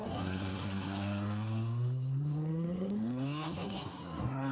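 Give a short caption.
Recorded sports-car engine sound played loudly through a JBL portable speaker inside a Renault Modus.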